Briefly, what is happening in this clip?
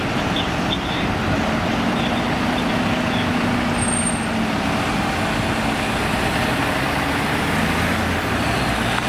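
Diesel engines of fire trucks and fire service vans pulling away one after another, each engine note rising and falling as the vehicle accelerates past.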